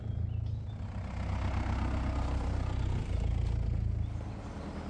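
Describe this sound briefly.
A Mitsubishi four-by-four SUV driving slowly along a muddy forest track.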